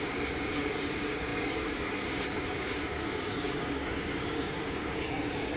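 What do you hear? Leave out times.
Steady turbine noise from a parked business jet, a continuous even whine and rush with no break.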